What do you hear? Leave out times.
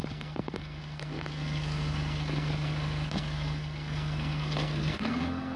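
Diesel engine of an Alexander Dennis Enviro200 single-decker bus droning steadily, heard from inside the cabin.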